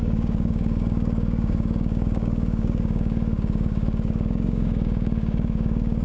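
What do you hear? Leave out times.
Motorcycle engine running steadily at low revs, an even fast pulsing with no change in pitch, as the bike is ridden slowly through.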